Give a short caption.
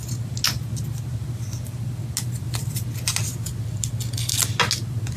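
Scattered soft clicks and ticks of fingers handling small paper pieces and peeling the backing from adhesive foam dimensional pieces, over a low steady hum.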